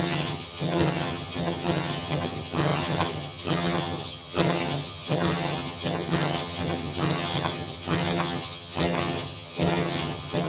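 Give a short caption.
Power press running a progressive stamping die.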